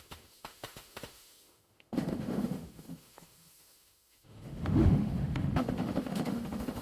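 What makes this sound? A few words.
balloon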